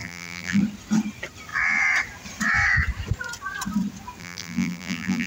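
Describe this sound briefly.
Crows cawing: about six short, harsh caws, several in quick pairs. Soft low blips sound between them.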